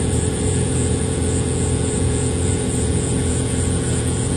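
Steady background of high, evenly pulsing insect chirring over a low, constant hum.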